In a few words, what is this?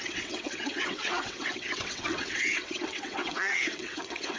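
poultry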